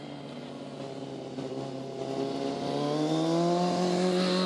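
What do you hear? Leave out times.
Motorcycle engine revving hard.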